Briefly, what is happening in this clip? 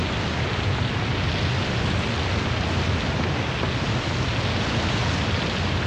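Steady low rumble of a car ferry's engines under a constant rush of wind and breaking sea.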